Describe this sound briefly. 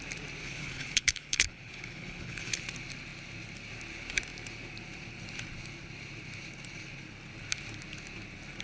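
Snowmobile running along a snowy trail.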